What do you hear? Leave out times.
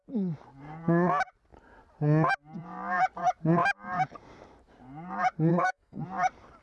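Canada goose calls blown by hunters team calling.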